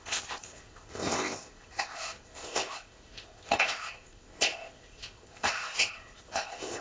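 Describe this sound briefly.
Eating at a table: dishes and utensils clinking.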